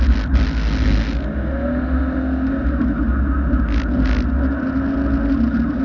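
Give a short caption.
Competition car's engine running hard as the car is driven round tight corners, its pitch rising and falling with the throttle, heard from a camera on the bonnet.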